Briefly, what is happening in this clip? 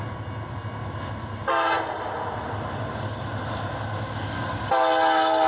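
Air horn of a diesel freight train led by a Canadian National EMD SD70M-2, sounding for a level crossing.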